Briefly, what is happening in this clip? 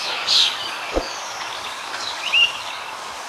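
Many small birds chirping and calling: quick high notes and short falling whistles, scattered throughout, over a steady outdoor hiss.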